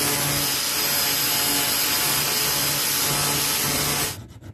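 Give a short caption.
Electric power sanding on a steel pickaxe head: a bench belt sander and an angle grinder with a sanding disc run steadily under load, with a gritty rubbing of abrasive on steel.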